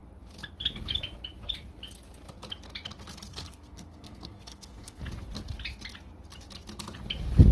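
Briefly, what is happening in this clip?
Pet Java sparrows giving short scattered chirps.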